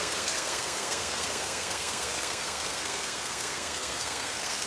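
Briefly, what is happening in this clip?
Steady rain falling, an even hiss throughout.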